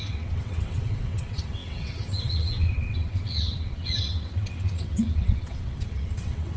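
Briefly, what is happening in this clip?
Wild birds chirping and calling in short phrases throughout, over a steady low rumble.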